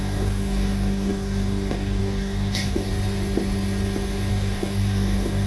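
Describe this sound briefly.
Steady electrical hum with a pulsing low throb under it, with faint short clicks scattered through it.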